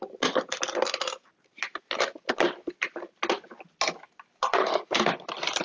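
Irregular run of sharp plastic clicks and knocks from a food processor's bowl, lid and pusher being handled and set in place.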